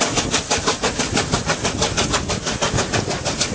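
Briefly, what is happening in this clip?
Steam locomotive working steadily under way.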